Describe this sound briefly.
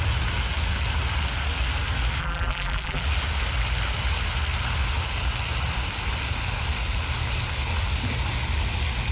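Wind rumbling on the microphone under a steady, even hiss of outdoor noise.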